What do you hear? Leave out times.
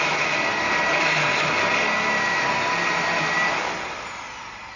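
Handheld power drill running under load into the truck's metal rear bumper in two long runs.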